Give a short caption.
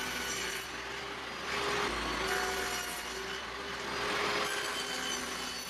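Short scattered knocks and clicks of pine pieces being handled on the table saw top.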